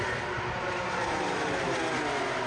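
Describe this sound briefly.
MotoGP race bikes' 1000cc four-cylinder engines at high revs as they pass on the track, the pitch dropping again and again in quick successive sweeps.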